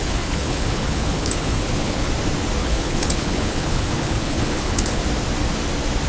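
Computer mouse clicking: about four faint, sharp single clicks spaced roughly a second and a half apart, over faint room tone.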